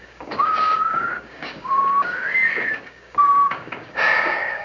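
A man whistling a slow tune through pursed lips: a string of long held notes, some rising, with short breaks between them.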